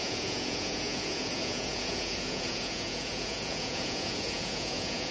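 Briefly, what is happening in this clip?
SSKP cashew peeling machine running: a loud, steady hiss of compressed air over the machine's hum.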